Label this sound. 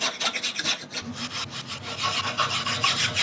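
woodworking hand tool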